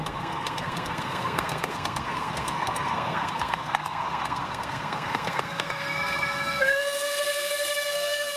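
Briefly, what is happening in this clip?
A miniature railway train running, a loud rushing noise with scattered clicks.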